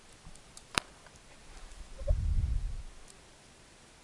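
A single sharp click about a second in, then a low dull rumble lasting under a second, the loudest sound here, with a few faint ticks around them.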